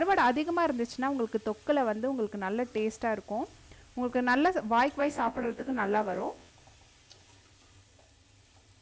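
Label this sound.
stirring pan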